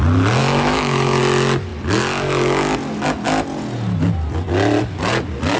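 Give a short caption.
Monster truck engine revving hard and dropping back again and again, with sharp bangs in between.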